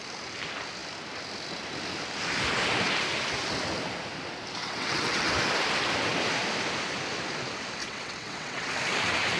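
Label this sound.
waves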